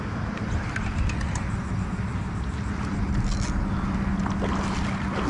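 Spinning reel being cranked against a hooked redfish, with a steady whirring hum, and the fish splashing at the surface a little before the end.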